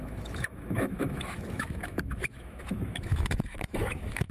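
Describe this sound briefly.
Muffled sloshing and gurgling of ice water with many knocks, clicks and rubbing against a GoPro's waterproof housing, heard through the housing as the camera is tumbled and handled in the water.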